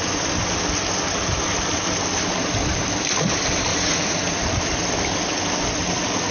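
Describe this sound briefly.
Small waterfall on a stream, a steady rush of water.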